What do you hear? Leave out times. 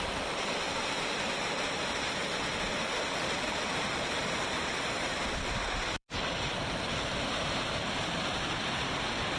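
Waterfall at Tamarind Falls (Sept Cascades) pouring, a loud, steady rush of water.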